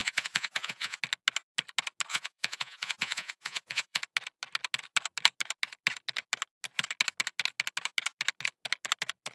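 Computer keyboard typing: quick, uneven key clicks, about five or six a second, with dead silence between them.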